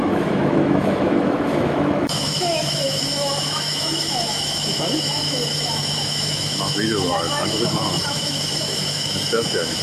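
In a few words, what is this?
machinery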